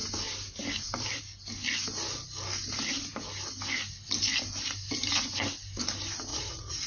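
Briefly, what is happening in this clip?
Wooden spatula stirring and scraping dry glutinous rice grains around a wok as they toast.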